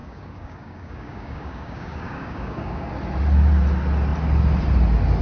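City road traffic, with a motor vehicle's low engine rumble swelling about halfway through as it passes.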